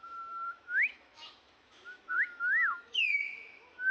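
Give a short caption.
Common hill mynas calling with clear whistles.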